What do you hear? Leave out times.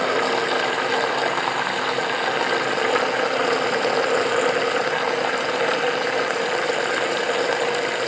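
Small 12V electric water pump running steadily with a constant hum, while a jet from a pistol-grip spray nozzle hisses into a plastic bucket.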